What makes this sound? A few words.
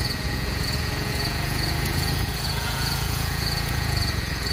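insect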